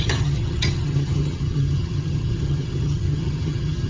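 Steady low background rumble, with two light clicks of a steel spoon against a ceramic plate in the first second.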